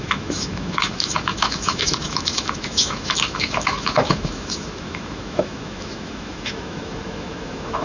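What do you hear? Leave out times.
Red silicone spatula mixing vanilla paste into soft creamed butter in a glass bowl.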